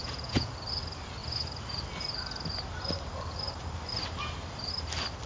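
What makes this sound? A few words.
insects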